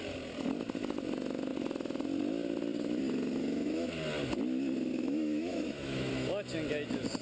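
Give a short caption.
2012 KTM 250 XCW's two-stroke single-cylinder engine being ridden on a trail, its revs repeatedly rising and falling as the throttle is worked.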